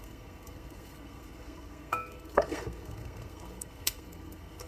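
Wooden spoon scooping cheesy vegetable pie from a cast iron skillet and knocking against a ceramic bowl while serving. Two sharp knocks come about two seconds in, the first leaving a brief ringing tone, and a lighter click follows near four seconds.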